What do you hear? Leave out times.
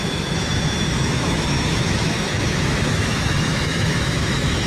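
Blue Angels F/A-18 Hornet jet engines running on the ground.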